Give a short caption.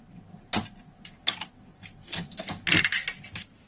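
Small metal magnetic balls clicking sharply as they snap onto one another, in irregular single clicks.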